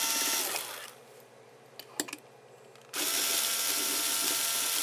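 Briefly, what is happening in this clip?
Electric screwdriver driving two screws fitted with sealing washers into a camera's back cover: a few light clicks first.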